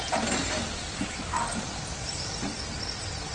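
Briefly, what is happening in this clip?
Batter-coated capsicum pieces deep-frying in hot oil in a steel kadhai, a steady sizzle, with a few sharp clicks of the perforated steel skimmer against the pan.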